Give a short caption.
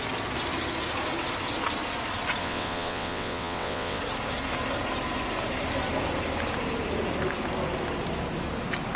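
Steady rushing outdoor background noise with a few faint light clicks scattered through it.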